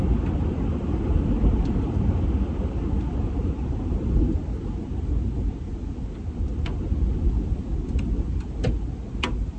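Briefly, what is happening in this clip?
Wind gusting against a minivan camper, heard from inside as a steady low rumble.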